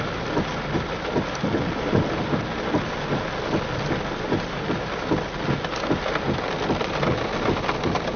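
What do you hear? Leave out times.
Heavy tropical rain falling steadily, a dense hiss of drops striking the ground and flood water.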